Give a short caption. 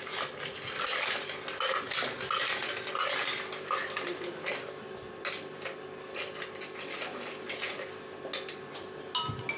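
Bar spoon stirring ice in a cocktail shaker to chill it.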